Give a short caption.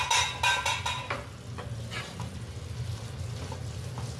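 A cooking utensil stirring and scraping in a pan of thick prawn curry.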